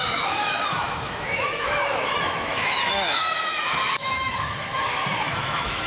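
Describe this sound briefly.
Volleyball players and spectators shouting and cheering in a gymnasium hall, many voices overlapping, with sharp thuds of the ball being hit through the rally.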